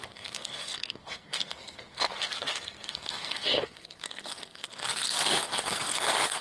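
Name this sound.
leaf litter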